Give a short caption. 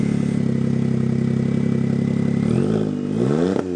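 Smart car's three-cylinder engine running through a straight-piped exhaust with no muffler: a steady idle.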